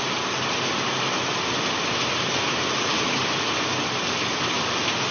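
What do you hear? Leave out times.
Heavy rain pouring onto a wet concrete rooftop terrace: a steady, dense hiss of drops splashing on the puddled floor.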